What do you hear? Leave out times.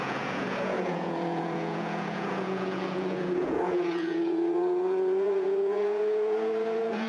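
Several classic racing engines running at once.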